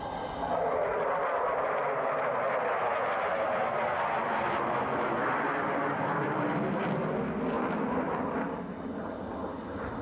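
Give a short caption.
F-14 Tomcat fighter jet making a low, high-speed pass.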